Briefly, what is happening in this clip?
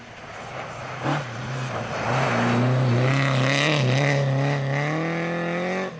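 Rally cars at full throttle on a snowy stage: engines revving hard with gear changes as they pass close by, in two separate passes.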